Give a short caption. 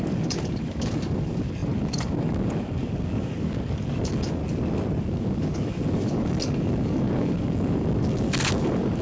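Heavy wind buffeting on a helmet camera's microphone during a fast mountain-bike descent, with scattered sharp clacks and rattles of the bike over a rocky dirt trail.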